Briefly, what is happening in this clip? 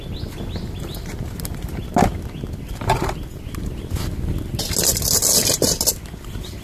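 Open wood fire burning under a stone hearth.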